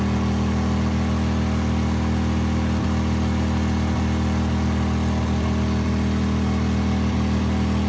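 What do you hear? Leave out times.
1942 Harley-Davidson WLA's 45-cubic-inch flathead V-twin running at a steady speed on a chassis dynamometer.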